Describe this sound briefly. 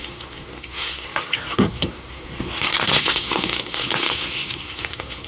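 A thin walnut guitar side being pressed and worked around a hot bending iron by hands in leather-palmed work gloves.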